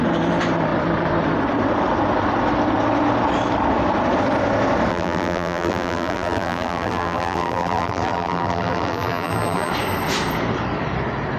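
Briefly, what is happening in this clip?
Heavy articulated livestock lorry driving past close by.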